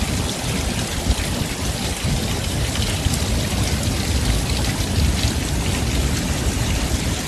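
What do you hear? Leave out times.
Heavy thunderstorm rain falling steadily, driven by strong wind.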